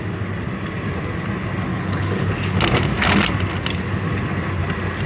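Steady engine and road hum inside a car's cabin, with a brief cluster of clicks and rattles about three seconds in.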